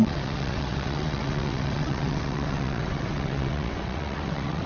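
Off-road 4x4 engine running steadily at low revs. A louder, higher engine note cuts off abruptly just after the start, leaving the even, low drone.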